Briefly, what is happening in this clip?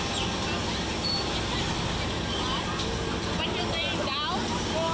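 Fairground ambience: a steady low mechanical hum from ride machinery and generators under scattered voices of people nearby.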